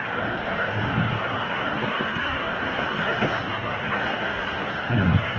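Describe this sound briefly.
Passenger train running along the track, heard from an open coach doorway: steady rolling noise of steel wheels on rails with a constant high-pitched ring, and irregular low knocks as the wheels pass over rail joints.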